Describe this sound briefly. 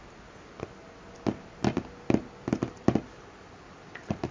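Fingertips tapping on a shrink-wrapped DVD box set. A few scattered taps come first.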